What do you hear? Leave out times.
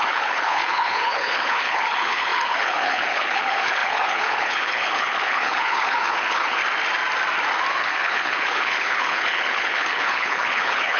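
Audience applauding steadily and densely, with a few voices calling out over the clapping.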